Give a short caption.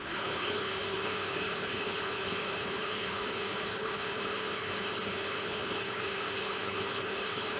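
Dirt Devil Vision Wide Glide bagless upright vacuum cleaner starting up and running steadily, its motor giving a steady high whine over a lower hum.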